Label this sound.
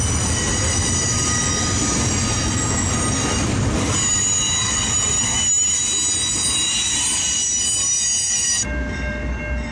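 freight train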